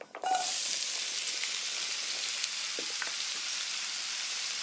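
Diced red and green bell peppers tipped into hot oil in a frying pan: a few light knocks as they land, then loud, steady sizzling from about half a second in.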